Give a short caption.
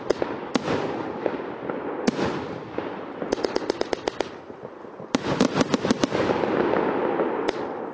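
Evolution Fireworks 'Avatar' multi-shot firework cake firing a steady stream of shots, sharp bangs one after another over a continuous hiss.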